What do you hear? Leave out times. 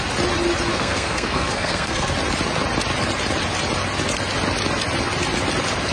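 Heavy rain and rushing floodwater making a loud, steady hiss.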